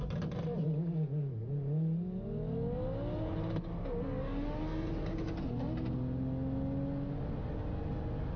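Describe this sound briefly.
Toyota A90 Supra's turbocharged engine heard from inside the cabin.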